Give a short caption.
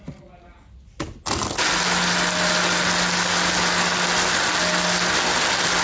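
Chef's knife cutting Brussels sprouts on a wooden chopping board.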